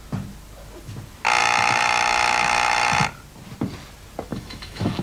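Electric doorbell buzzer sounding once, a steady buzz that starts and stops abruptly and lasts nearly two seconds, with a few soft thuds before and after it.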